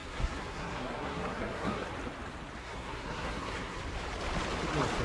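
Sea waves washing on shore rocks, with wind rumbling on the microphone.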